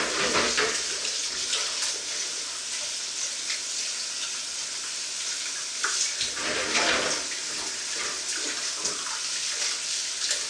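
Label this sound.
water tap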